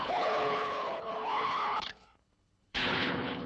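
Harsh engine-like noise with a wavering high scream over it, cut off abruptly a little over one and a half seconds in. After nearly a second of silence it snaps back in loud, a steady motor drone with the same harsh edge.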